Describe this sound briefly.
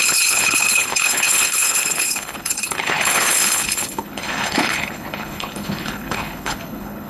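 A foil granola pouch crinkling as it is handled and opened. Chocolate granola and milk are poured into an enamel mug.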